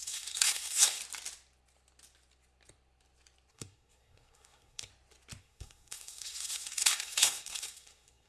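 Foil trading-card pack wrappers being torn open and crinkled by hand, in two bursts each about a second and a half long, one near the start and one about six and a half seconds in, with light clicks of handled cards in between.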